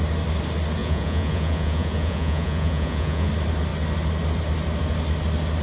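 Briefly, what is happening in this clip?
Steady low drone of idling diesel fire-truck engines, mixed with the jet engines of an Airbus A350-1000 taxiing at low thrust.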